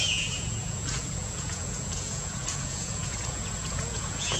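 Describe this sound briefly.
Tropical forest ambience: a steady high-pitched insect drone over a low hum.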